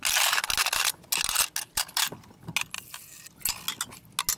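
Handling noise in a small galley: a rustling scrape, then a string of light metallic clicks and knocks as a tin and cooking pans are moved about in a wooden locker.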